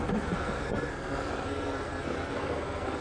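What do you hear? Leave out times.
KTM adventure motorcycle engine running steadily under load up a dirt climb, with road and wind noise.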